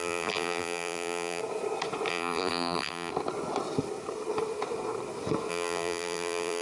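A thin plastic bag rustling and crinkling as food is handled, with scattered sharp clicks, the loudest about two and a half seconds in, over a steady background hum.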